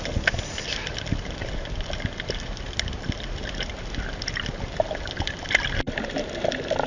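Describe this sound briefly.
Underwater ambience as heard by a camera below the surface: a steady rush of water noise dotted with many sharp little clicks.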